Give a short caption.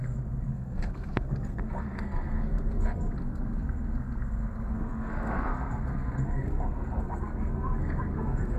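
Car engine and road noise heard from inside the cabin while driving, a steady low hum.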